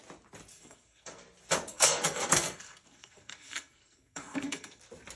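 A plastic bucket handled and set upside down on a stainless-steel instrument tray. The loudest part is a quick cluster of knocks and clatter about two seconds in, with smaller knocks and bumps before and after.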